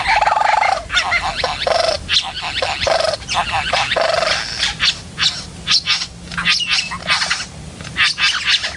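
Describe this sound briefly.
Superb lyrebird singing while displaying: a fast, continuous run of sharp clicks, short whistles and quick rising and falling calls.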